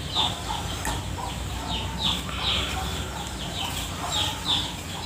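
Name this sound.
bird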